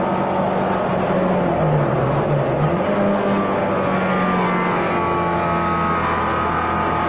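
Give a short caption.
Ford Fiesta rallycross car's engine heard from inside the cockpit while lapping a race track, revving up through the gears and falling back in pitch on each lift or gear change.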